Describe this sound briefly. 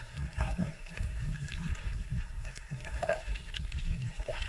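Shallow water sloshing and moving as heard underwater through a camera's waterproof housing.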